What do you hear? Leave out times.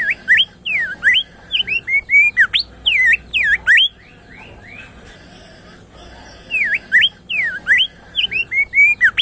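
Caged bimoli songbird singing bouts of rapid, sharply sweeping whistled notes.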